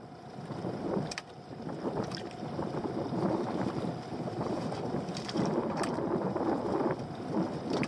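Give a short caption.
Water slapping and sloshing against the hull of a small boat, with wind on the microphone and a few scattered knocks on deck.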